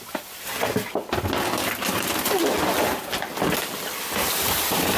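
Large plastic bag of dry dog food rustling and crinkling as it is handled and dragged across a wooden floor, with many short crackles throughout.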